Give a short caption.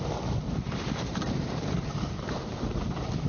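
Wind buffeting the camera microphone while skis run over groomed snow at speed, a steady rushing noise that swells and eases.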